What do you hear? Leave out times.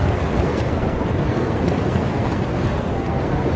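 Small harbour waves lapping and splashing against shoreline rocks, with a steady low rumble underneath.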